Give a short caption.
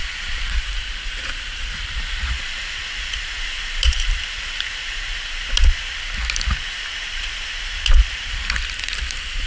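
Ice axes being swung into frozen waterfall ice.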